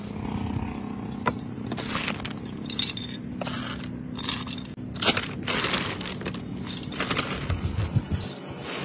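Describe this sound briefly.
Scattered crunches, clinks and rustles of snack-making by hand: crisp fried shells handled and broken, chopped onion dropped onto a steel plate, and puffed rice scooped from a plastic bag, over a steady low hum.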